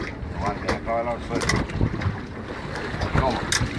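Wind buffeting the microphone on a small open boat at sea, with a steady low rumble, faint voices in the background and two sharp knocks, one under two seconds in and one near the end.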